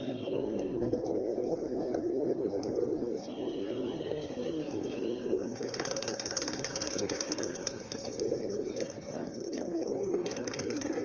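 A flock of domestic pigeons cooing together in a continuous low murmur. A flurry of wing flaps comes about halfway through.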